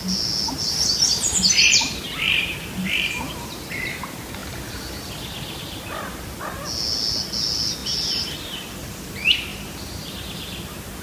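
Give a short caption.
Songbirds singing faintly, with several kinds of repeated short phrases.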